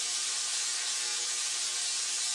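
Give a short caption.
SIDAC-driven Tesla coil running with 8½ turns on its primary, giving a steady, loud, harsh buzz and hiss.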